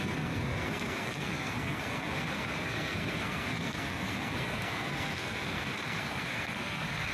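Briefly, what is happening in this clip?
Fast-flowing flash-flood water rushing through a residential street: a steady wash of noise, with wind buffeting the microphone.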